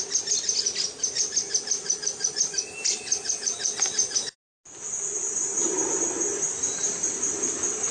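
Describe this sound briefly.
Rainforest insects.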